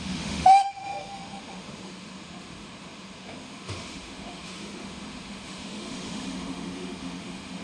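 Railway train sound: a steady rumble and hiss that slowly grows louder. A sharp, loud bang comes under a second in and a small click about four seconds in.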